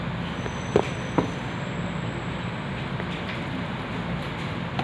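A phone LCD screen assembly being handled in the hands: two sharp taps of the plastic panel about a second in, and a lighter click near the end, over a steady background hum.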